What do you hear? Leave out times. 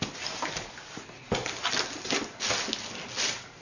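Clear plastic bag liner crinkling and rustling inside a cardboard box as plastic skincare bottles are moved around in it, with a few sharp knocks of bottles against each other.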